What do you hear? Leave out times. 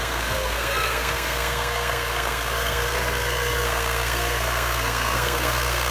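Fiat 640 tractor's four-cylinder diesel engine running steadily under load while pulling a tine cultivator through the soil.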